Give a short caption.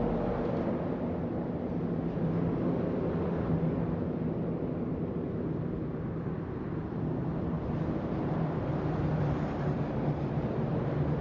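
Steady, loud drone of vehicle traffic with a constant low hum running through it.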